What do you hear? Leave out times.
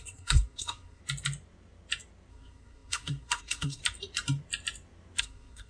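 Typing on a computer keyboard.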